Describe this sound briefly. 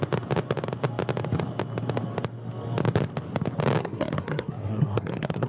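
Fireworks display barrage: shells bursting and crackling in rapid, dense succession.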